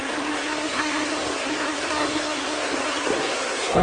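Steady room hiss with a faint, even hum and no voices. It starts and stops abruptly.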